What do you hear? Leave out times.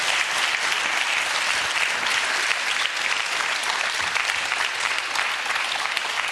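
Studio audience applauding.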